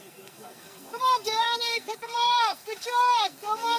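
Spectators shouting encouragement: a quiet first second, then a series of loud, high-pitched held shouts, each falling off at its end.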